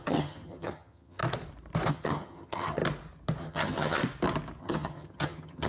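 Fingerboard clacking on a cardboard box ledge and a table top as tricks are tried: tail pops, flips and landings make a quick run of sharp clicks, about three or four a second, with a short pause partway through.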